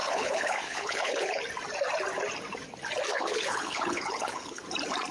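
Shallow creek water splashing and sloshing, an irregular run of small splashes and trickling.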